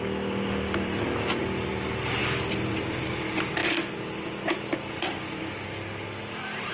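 Sharp clicks and knocks of plastic and metal as an electric fan's motor is handled and fitted back onto the fan's front housing; the loudest is a knock about three and a half seconds in. A low hum fades out during the first half.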